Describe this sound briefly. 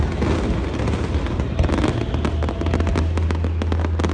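Fireworks display going off: a constant low rumble of bursting shells under rapid crackling.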